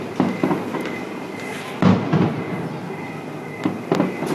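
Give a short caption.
Aerial firework shells bursting.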